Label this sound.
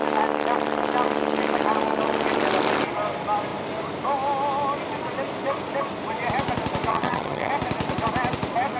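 aircraft engine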